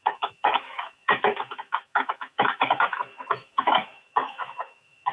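Typing on a computer keyboard: quick, irregular keystrokes in short clusters with brief pauses between them.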